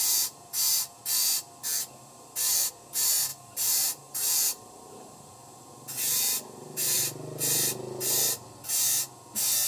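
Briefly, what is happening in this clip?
Hand saw being sharpened with a file.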